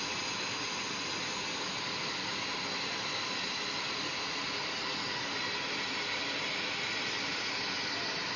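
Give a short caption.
Fine wire drawing machine with annealer running: a steady, loud mechanical whir with several constant high whining tones from its motors and spinning capstans.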